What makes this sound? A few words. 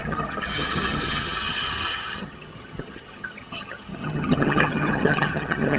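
water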